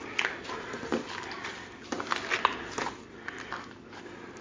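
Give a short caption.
Soft putty being squished and pressed by hand, giving irregular small wet pops and crackles as trapped air pockets burst.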